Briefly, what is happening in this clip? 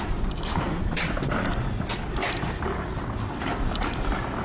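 Loaded wheeled cart rolling over concrete pavement, its wheels and frame giving off irregular clicks and knocks, with footsteps.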